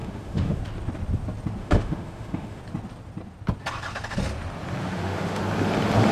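Ford Escape SUV: a door shuts with a sharp clunk about two seconds in, and the engine starts a little before the halfway mark. The SUV then pulls away and drives closer, its engine and tyre noise growing steadily louder toward the end.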